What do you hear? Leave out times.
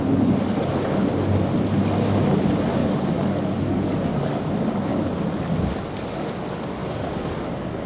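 Low drone of an Intrepid center-console boat's outboard engines running through choppy inlet waves, with the wash of breaking water and wind buffeting the microphone.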